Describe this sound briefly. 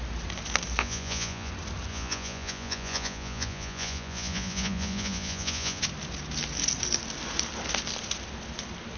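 Hamster gnawing and chewing a crisp bok choy stalk: a run of small, quick crunching clicks.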